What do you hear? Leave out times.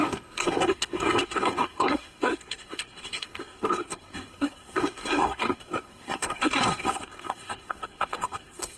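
Irregular clicks, knocks and scrapes of plastic parts being handled as a toy RC car is taken apart.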